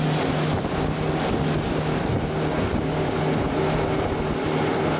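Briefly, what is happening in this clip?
Outboard motor running steadily as the boat moves across the water, with wind buffeting the microphone and water rushing along the hull.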